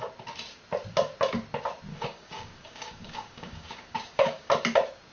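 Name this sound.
bowl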